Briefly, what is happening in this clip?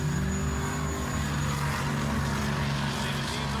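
A loud vehicle engine running hard at high revs.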